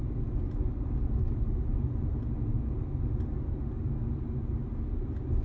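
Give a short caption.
Steady engine and road rumble of a Dacia car being driven, heard from inside the cabin.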